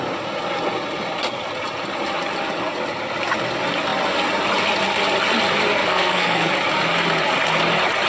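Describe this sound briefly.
Engine of an old Land Rover Series off-roader running as it crawls along at low speed, growing louder as it draws close.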